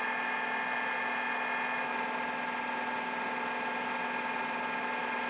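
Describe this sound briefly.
Geared-head Vernier milling machine spindle spinning up.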